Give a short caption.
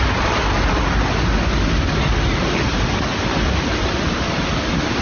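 Steady street traffic noise, with wind rumbling on the microphone.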